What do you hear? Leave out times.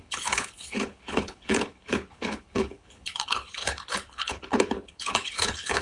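Clear ice cubes being bitten and crunched between the teeth close to the microphone.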